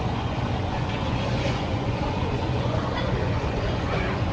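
Steady low background rumble of a shop interior, with faint scattered sounds on top. One sharp knock comes right at the start.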